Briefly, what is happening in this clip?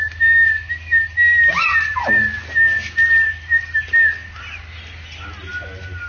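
A person whistling long, steady held notes with small wavers, in two stretches.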